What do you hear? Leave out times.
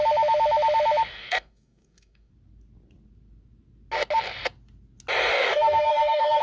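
Midland F-20 FRS walkie-talkie's speaker receiving short transmissions as spells of radio hiss that cut in and out, with near silence between them.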